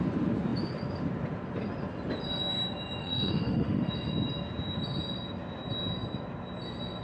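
Freight train's steel wheels squealing against the rails: a steady high squeal with a second squeal that pulses regularly, over the low rumble of rolling cars with a couple of heavier swells and a sharp click near the end.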